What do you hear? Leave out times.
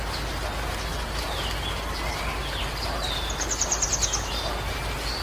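Steady rain hiss with birds calling over it.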